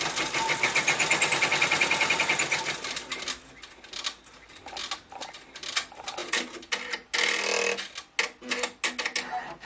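Ricoma embroidery machine stitching down chunky chenille yarn. A fast, steady run of stitches fills the first few seconds, then it slows to separate, spaced stitches as the design nears its end.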